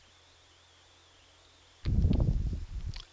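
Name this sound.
microphone puffs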